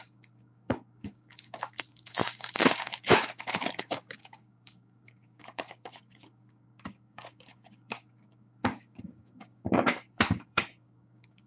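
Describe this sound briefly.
Hockey card packs being torn open with their wrappers crinkling.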